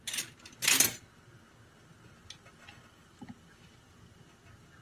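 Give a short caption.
Sharp plastic clacks and knocks from a yogurt tub and its lid being handled on a kitchen counter.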